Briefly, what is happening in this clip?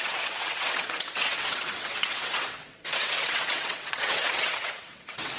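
Commercial kitchen cooking: a steady sizzling stir-fry in a large pan with a few utensil clicks.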